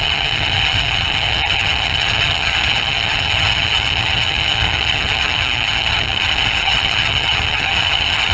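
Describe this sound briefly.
Loud, steady wind rushing over an outside-mounted camera on a light high-wing airplane in flight, over the steady drone of its engine.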